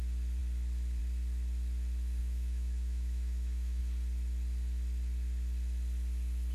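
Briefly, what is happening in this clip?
Steady low electrical hum, like mains hum picked up in the recording, unchanging and with no other sound over it.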